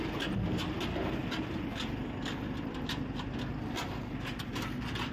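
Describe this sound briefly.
Diesel goods truck engine running with a low rumble as the truck pulls away, slowly fading, with scattered sharp clicks and knocks over it.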